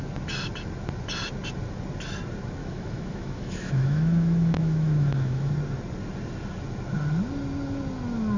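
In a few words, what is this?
human voice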